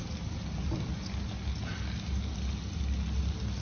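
Steady low kitchen hum with faint handling of slaw in metal tongs, and one sharp click near the end as the tongs knock.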